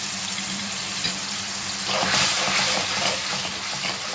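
Blended tomato paste with freshly added ground spices sizzling in oil in a metal pan. From about two seconds in, a steel spoon stirs and scrapes through it, and the sizzle gets louder and more ragged.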